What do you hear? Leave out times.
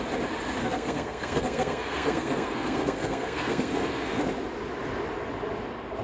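Toei 5300-series electric trains passing close by, wheels running on the rails, in three separately cut passes. During the third pass steady whining tones are heard before the rolling noise swells again.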